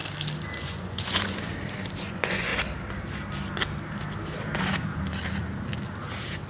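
Dry sheet of nori seaweed crackling as it is handled and folded, with irregular sharp crinkles.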